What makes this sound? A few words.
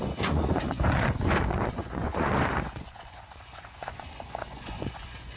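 footsteps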